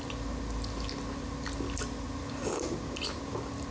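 Close-miked mouth sounds of a person chewing soft plaice flesh: quiet wet clicks scattered through, with one louder smack about three-quarters of the way through.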